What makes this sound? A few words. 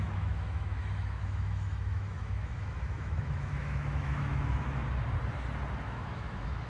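car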